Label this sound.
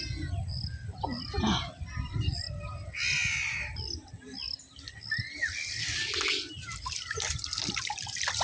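lift net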